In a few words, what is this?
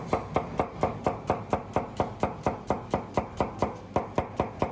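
knife chopping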